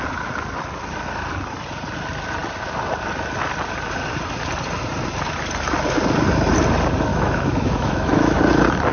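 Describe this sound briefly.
2020 Honda CRF450R's single-cylinder four-stroke engine running as the dirt bike rides a gravel trail, with wind buffeting the microphone and swelling several times.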